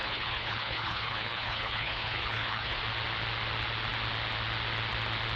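Steady hiss of static from a CB radio receiver on an open channel, with a low steady hum underneath.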